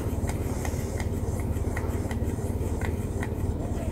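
Paintbrush handle stirring paint in a small plastic cup: faint, irregular light ticks and scrapes over a low steady hum.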